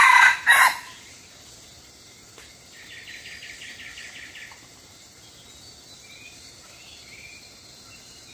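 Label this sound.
junglefowl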